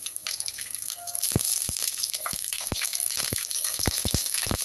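Tempering (tadka) of mustard seeds, cumin, dried red chillies and curry leaves sizzling and spluttering in hot oil in an iron kadai. About one and a half seconds in, the sizzle gets much louder, full of sharp irregular pops and crackles.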